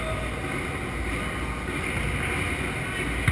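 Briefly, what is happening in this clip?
Steady low rumble of a large hall.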